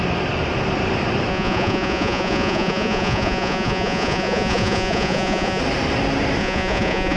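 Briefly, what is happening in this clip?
E7-series Hokuriku Shinkansen train pulling out of the station: its traction motors whine in several slowly rising tones over a rumble as it gathers speed, growing louder.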